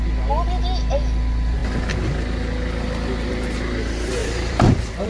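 Kia Carnival minivan's engine idling steadily, heard from inside, then a car door shut with a single loud thud about four and a half seconds in.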